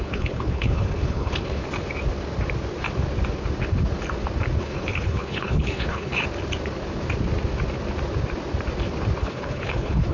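Close-miked wet chewing and mouth smacking of a person eating chicken and curried rice by hand, a steady run of short irregular clicky, squelchy sounds.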